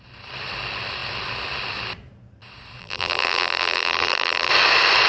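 Medium-wave static hiss from a CS 106 DSP portable radio being tuned up the AM band, cutting out briefly twice as it steps to the next frequency. The hiss comes back louder from about three seconds in.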